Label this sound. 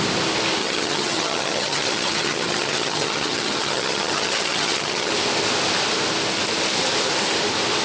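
fountain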